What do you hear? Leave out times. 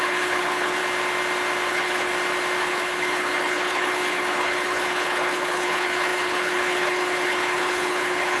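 Steady street background noise.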